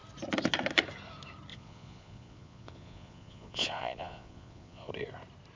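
A low muttering voice with a few faint clicks about half a second in.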